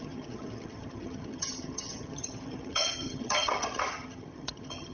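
Spoons clinking and scraping against bowls and plates while eating: a few short clinks from about one and a half seconds in, a busier cluster past the middle, and one sharp click near the end.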